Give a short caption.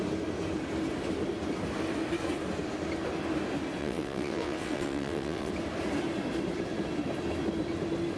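Freight train cars rolling past in a steady rumble, with wheels clacking over the rail joints.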